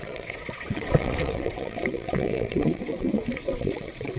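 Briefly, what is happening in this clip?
Muffled underwater water noise heard through a submerged camera's housing.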